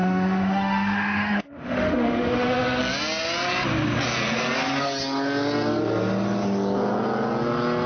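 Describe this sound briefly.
Modified car engines revving and accelerating away, one car after another, each exhaust note climbing and falling with the revs.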